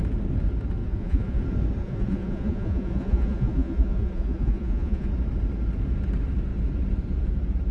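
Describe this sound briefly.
Cabin noise inside a Boeing 737-800 landing: the steady deep rumble of airflow and its CFM56 engines.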